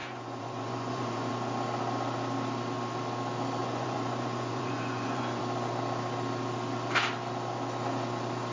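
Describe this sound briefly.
Milling machine running steadily with a constant hum while its cutter works a notch into a wooden gun grip, with a few brief sharp sounds as the cutter bites into the wood.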